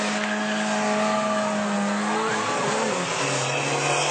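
Car engines running hard at high revs as two cars race side by side. The engine note holds a steady pitch, then drops lower about three seconds in.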